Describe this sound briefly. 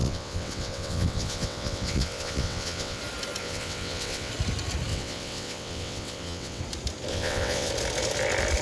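G scale model train rolling along garden track, its wheels clicking over the rail joints.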